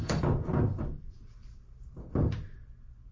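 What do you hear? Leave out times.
A handheld shower head and its flexible metal hose knocking and clacking as they are seated into a wall-mount holder.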